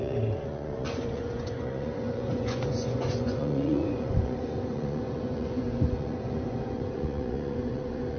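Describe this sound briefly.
A Bryant gas furnace's newly replaced draft inducer motor starting up on the first fire-up after repair.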